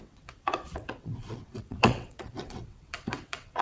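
Scattered light clicks and taps of a small plastic key being worked in the lock of a plastic doll packaging case.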